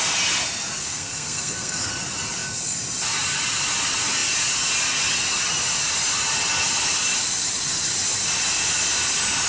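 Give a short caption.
Freight train of double-stack container well cars and autorack cars rolling past on a curve. Steady rumble and clatter of the cars, with high-pitched wheel squeal from the flanges on the curve, loudest in the latter part.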